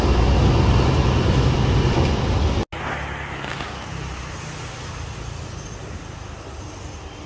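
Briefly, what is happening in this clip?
Interior noise of a moving bus: a loud, steady low engine and road rumble.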